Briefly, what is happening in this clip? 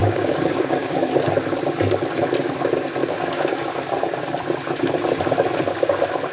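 Chicharon (pork skins) deep-frying in a large aluminium pot of hot oil: a loud, steady sizzling and bubbling with dense crackle. Ice has just been added to the oil, and the skins are in the last stage of puffing up to crisp.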